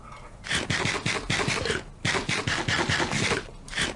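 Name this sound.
panting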